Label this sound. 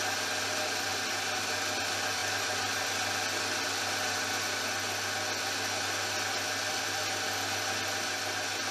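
lathe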